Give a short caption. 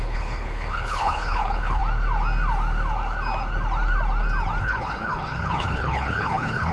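Fire truck siren on a fast yelp, heard from inside the cab.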